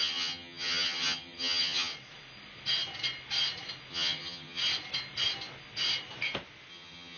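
Table saw blade cutting MDF in a rapid run of about a dozen short passes, roughly one every half second, over the saw's steady running; the cutting stops about six seconds in.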